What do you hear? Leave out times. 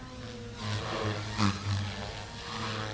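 Compass Warp 360 radio-controlled 3D helicopter in flight: the whine of its electric motor and rotor blades rises and falls in pitch as it manoeuvres.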